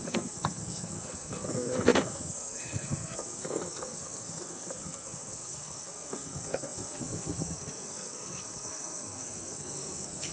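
Steady, high-pitched chorus of summer insects, with a brief knock about two seconds in.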